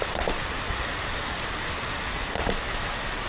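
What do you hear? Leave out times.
Clicks of a computer pointer's buttons.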